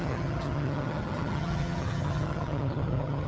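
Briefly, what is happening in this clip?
Street traffic.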